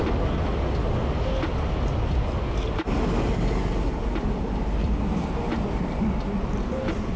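Steady city street noise: a low traffic rumble with scattered clicks and knocks. It breaks off for an instant about two and a half seconds in.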